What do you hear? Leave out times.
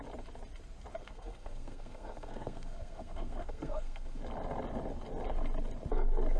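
Muffled underwater noise picked up by a diver's camera: uneven swishing of water with scattered small clicks, growing louder.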